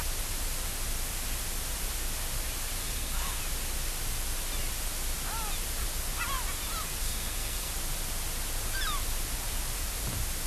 Marloes and St. Brides, UK - european storm petrel ...
Skokholm Island Bird Observatory ... storm petrels ... quiet calls and purrings ... lots of space between the calls ... open lavaliers clipped to sandwich box on top of a bag ... clear calm evening ...
Haverfordwest, UK, 16 May 2016